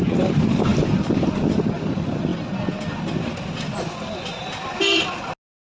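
Vehicle road noise while driving through a busy street, with one short vehicle horn toot about four and a half seconds in. The sound cuts off abruptly just before the end.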